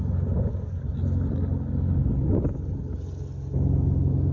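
Motorboat engine running steadily, its low drone easing for a moment about three seconds in and then coming back louder.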